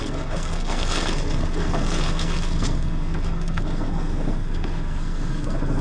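Steady low hum of the boat's motor running, with a short loud clatter at the very start and a few light knocks as the plastic stone crab trap is handled on deck.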